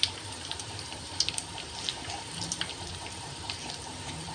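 Oil sizzling in a pot with peanuts, curry leaves and spices frying in it: a steady quiet hiss with scattered small crackles and pops.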